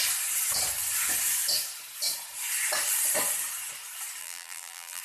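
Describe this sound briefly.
Bitter gourd stir-frying in a steel wok: the oil sizzles in bouts as the slices are tossed, with repeated scrapes and clinks of a slotted metal spatula against the wok.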